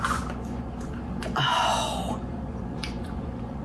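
A short breathy sigh about one and a half seconds in, fading away over under a second, with a soft knock as it starts. A faint click comes near the end; otherwise quiet room tone.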